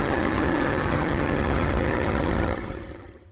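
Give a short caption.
Sinnis Shuttle scooter engine running steadily at low road speed, with road and wind noise.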